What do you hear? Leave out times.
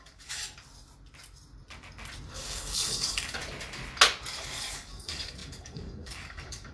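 Scattered knocks and clicks with some rustling, several of them sharp, from a workman fitting a roller blind's housing and brackets at the top of a window.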